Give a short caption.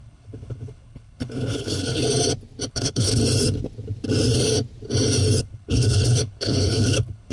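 Steel plane iron being rubbed back and forth on a diamond sharpening plate.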